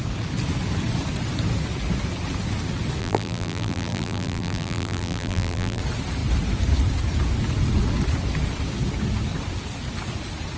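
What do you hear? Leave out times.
Wind buffeting the microphone: a gusty low rumble that swells and fades.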